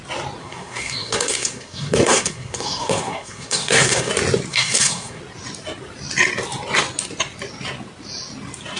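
Dry, crumbly soap crunching and crackling as hands crush and squeeze it apart, in irregular bursts. Near the end a knife blade scrapes into a re-molded soap bar, more quietly.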